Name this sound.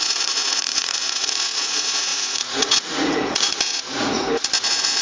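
welder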